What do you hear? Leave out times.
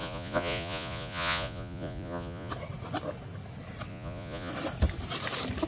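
Rustling and crinkling of the wrapped cardboard box of a fountain firework as hands handle it and pick at its wrapping, with scattered small scrapes and clicks.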